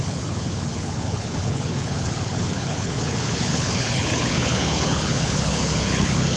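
Steady low rumbling background noise, a little louder from about three and a half seconds in and easing near the end.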